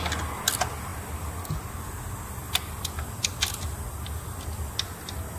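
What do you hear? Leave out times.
Irregular sharp clicks and light metallic clinks of a hand ratchet with a socket extension being worked on the engine's spark plugs and coil area, over a steady low hum.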